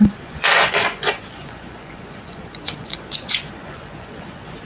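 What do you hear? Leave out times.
Small scissors snipping cotton thread ends on a crocheted piece.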